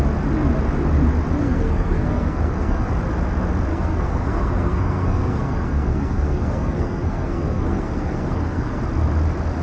Ulica heroja Bračiča, Maribor, Slovenia - corners for one minute
one minute for this corner: Ulica heroja Bračiča 14
20 August 2012, ~21:00